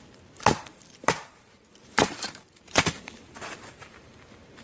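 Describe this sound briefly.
Batoning: a wooden stick striking the spine of a knife driven into a sawn pine stump, splitting off a piece of resin-soaked fatwood. About six sharp knocks come at irregular intervals.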